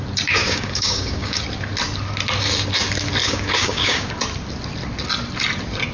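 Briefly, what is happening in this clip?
Someone eating Cajun butter snow crab: wet chewing and smacking of sauced crab meat, with many irregular clicks and crackles as the shell pieces are handled and picked apart.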